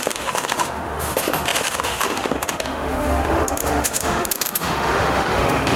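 Small metal parts and hand tools clinking and rattling in many short, sharp metallic clicks as they are handled in a car's engine bay. About four and a half seconds in, a steadier, louder noise takes over.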